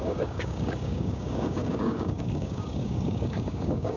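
Steady low engine rumble with a few light clicks.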